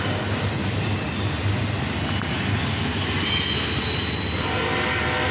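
Double-stack container train's well cars rolling past close by, a steady rumble and clatter of wheels on rail with faint high wheel squeal. The locomotive horn cuts off just as it starts, and a steady hum comes in about four and a half seconds in.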